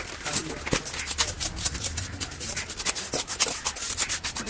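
Steel mason's trowel scraping and spreading cement mortar over brickwork: a rapid, irregular run of short scrapes and clicks.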